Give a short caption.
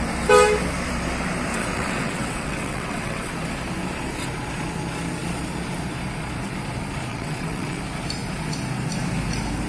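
Large diesel buses on the road.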